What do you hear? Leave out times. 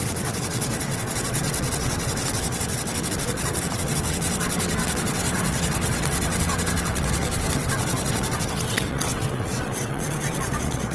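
Green coloured pencil shading on paper: a faint, steady scratching of pencil lead on the page.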